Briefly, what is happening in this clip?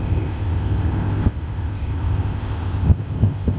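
BNSF double-stack container train's well cars rolling past close by: a steady low rumble of steel wheels on rail, with frequent knocks and clanks.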